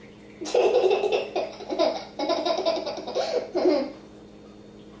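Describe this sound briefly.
A young child laughing.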